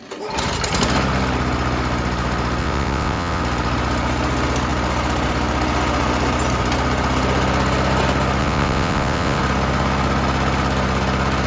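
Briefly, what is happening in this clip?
Tecumseh 6.5 HP OHV (OVMR120) lawnmower engine.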